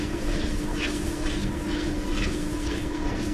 Luttons, UK - wind turbine ...
wind turbine ... lavalier mics in a parabolic ...
Malton, UK, 9 January 2017